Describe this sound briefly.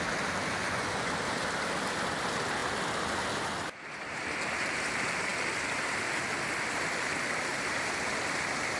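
River rapids rushing over rock ledges, a steady hiss of white water.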